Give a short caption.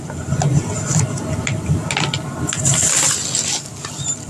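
Carded toy packaging, plastic and card, being handled: scattered sharp clicks and crinkles.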